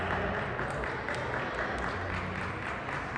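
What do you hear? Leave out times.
Spectators applauding in a hall, breaking out suddenly and slowly dying down.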